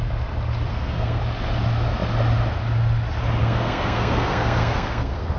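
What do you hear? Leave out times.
Sea waves washing against the shore, a steady hiss that swells and eases, with wind rumbling on the microphone.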